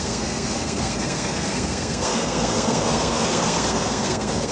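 Boat engine running with a steady drone under wind and sea hiss; the hiss grows a little stronger about two seconds in.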